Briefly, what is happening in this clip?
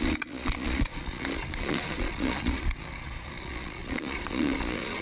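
Dirt bike engine running with the throttle rising and falling while riding over rough, rocky ground. Short knocks and clatter come from the bike and stones.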